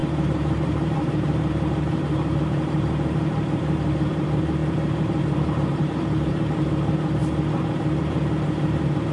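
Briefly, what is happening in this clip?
Vehicle engine idling steadily, a low, even hum that does not rise or fall.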